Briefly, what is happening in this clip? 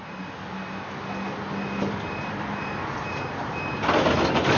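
Tram interior sound fading in: a steady rumble with a regular high beeping.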